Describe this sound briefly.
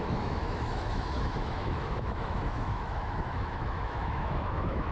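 Steady wind rush on the microphone and road noise from a road bike being ridden.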